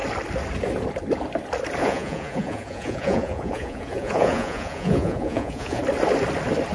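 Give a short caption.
Wind buffeting the microphone and water lapping against the hull of a small boat on open sea, an uneven rushing that rises and falls.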